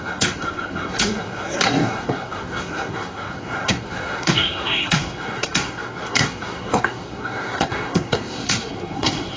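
Butcher's knife chopping goat meat down onto a wooden log chopping block: sharp, irregular knocks about one or two a second, coming closer together near the end.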